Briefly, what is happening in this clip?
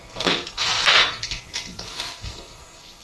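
Polystyrene foam packaging and cardboard box being handled: a series of short scrapes and rubs.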